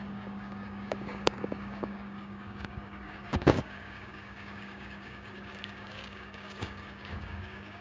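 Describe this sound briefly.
Thin plastic packaging crinkling and rustling in several loud handling bursts as a wallet is unwrapped, with scattered clicks between them. A steady low hum runs underneath.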